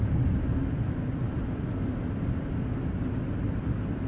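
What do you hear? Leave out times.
A car being driven at a steady pace: low engine drone with a constant hum and tyre and road rumble, even in level with no revving up or down.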